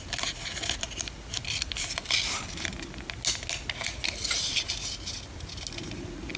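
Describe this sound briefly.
Small plastic parts of an N scale model locomotive shell being handled and pressed together as a radiator piece is fitted by its tabs: light clicks and scrapes.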